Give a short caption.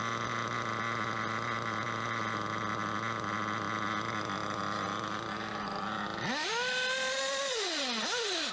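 Nitro RC car engines droning at a steady high pitch.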